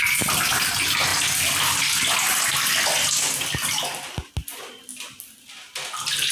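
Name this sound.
bathtub water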